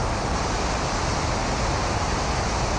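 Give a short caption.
Loud, steady rush of wind over a camera mounted outside a Maule M5-180C light aircraft in flight.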